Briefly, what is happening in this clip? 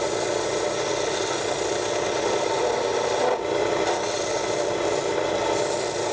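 Homemade belt-driven wood lathe running while a hand-held turning tool cuts the spinning wooden blank: a steady scraping hiss of the cut over the motor's hum.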